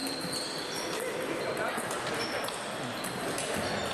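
Table tennis balls clicking off bats and tables from several games at once, with a sharp hit right at the start. The bounces give short high pings.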